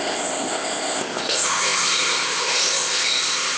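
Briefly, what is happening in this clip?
A run of short woodworking-machine clips: a table saw, a miter saw and a thickness planer running and cutting or planing boards, each clip starting and stopping abruptly. In some, a motor whine rises and falls as a blade spins up and winds down.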